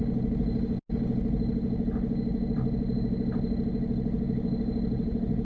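Steady low mechanical hum with a fine regular pulsing, cut off briefly about a second in. A few faint light taps sound over it.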